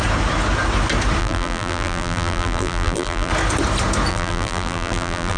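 Boat engine running steadily under way, a low drone with water and wind noise over it, and a few light clicks.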